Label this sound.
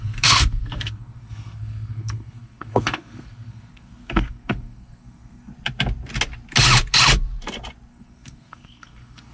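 cordless drill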